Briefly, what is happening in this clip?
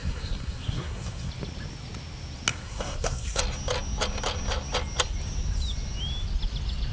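Light metal clicks and knocks from a Coleman Northstar lantern being put together by hand, with a quick run of clicks as its cap and globe are fitted.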